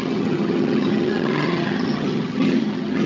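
An engine idling steadily, an even hum at a constant speed.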